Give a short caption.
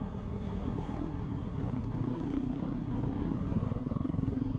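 KTM 450 EXC enduro motorcycle's single-cylinder four-stroke engine running off-road, revs rising and falling.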